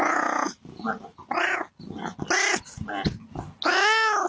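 An orange tabby cat meowing repeatedly, close up to a doorbell camera's microphone: a string of about six meows, the longest near the end rising and then falling in pitch.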